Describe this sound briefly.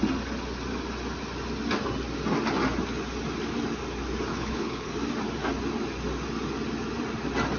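Diesel engines of two crawler excavators, one a Volvo, running steadily under work, with irregular sharp clanks and knocks from the machines' metal buckets and arms.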